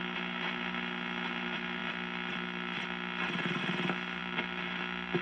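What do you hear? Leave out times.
1939 Fada Model 169 AA5 tube radio's speaker being tuned across the shortwave band: a steady hum and hiss of static.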